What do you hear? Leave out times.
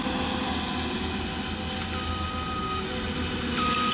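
Cat 299D3 XE compact track loader's diesel engine running steadily.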